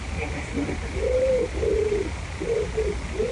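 A pigeon cooing faintly in a short run of soft, low coos from about a third of the way in.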